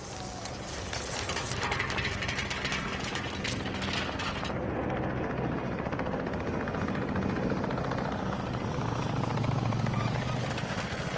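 A crackling rattle of clicks as a strip of film scrapes past a chicken-wire mesh. About four and a half seconds in, it gives way to helicopters flying overhead, a steady rotor chop that grows louder near the end.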